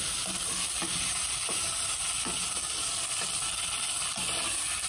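Peeled fava beans with garlic and turmeric sautéing in olive oil, sizzling steadily, while a wooden spatula stirs them with short scrapes and taps against the pan about once a second.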